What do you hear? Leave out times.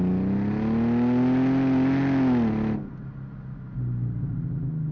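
Ford FG Falcon XR6's inline-six breathing through a 2.5-inch Herrod mild-steel catback with only a middle muffler, the rear muffler and resonator removed, giving a deep bassy rumble.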